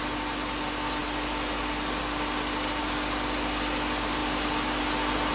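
A steady whirring hum with a hiss over it, one low tone held unchanged throughout.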